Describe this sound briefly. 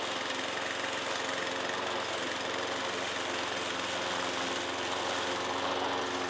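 AL-KO PowerLine 5300 BRV petrol lawn mower's engine running steadily while cutting tall grass.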